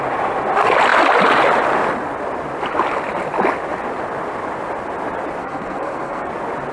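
A hooked fish thrashing at the water's surface: a loud burst of splashing about half a second in lasting over a second, then two shorter splashes a couple of seconds later, over a steady rushing background.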